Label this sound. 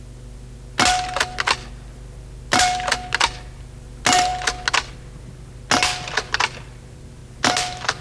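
air rifle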